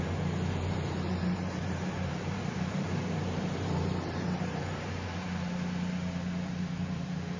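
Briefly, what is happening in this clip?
East Midlands Railway Class 222 Meridian diesel multiple unit moving through the station.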